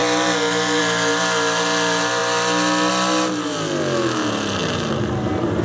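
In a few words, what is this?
pulling truck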